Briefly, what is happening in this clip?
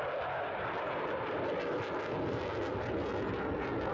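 Eurofighter Typhoon's twin EJ200 turbofan jet engines at high power with afterburner lit: a loud, continuous jet roar with a steady crackle running through it.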